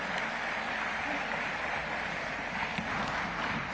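Large audience applauding steadily, the clapping thinning a little near the end.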